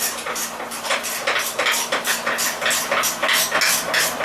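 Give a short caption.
Metal clicks and clinks of hand tools being worked on a scooter.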